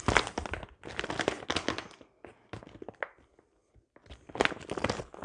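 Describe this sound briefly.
Thick plastic MRE outer pouch crinkling and crackling in several bursts as it is pulled and twisted by hand in a failed attempt to tear it open.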